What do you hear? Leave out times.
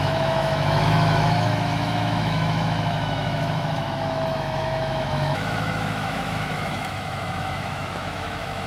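Kubota tractor's diesel engine running steadily as it works the soil, with a wavering mid-pitched whine over the engine note.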